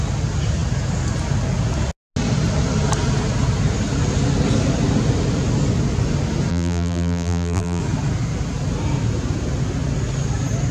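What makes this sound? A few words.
ambient noise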